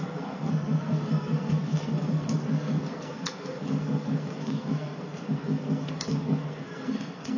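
Close-up chewing and mouth sounds of people eating Maggi noodles by hand, with small wet squelches and clicks at irregular intervals over a steady low hum.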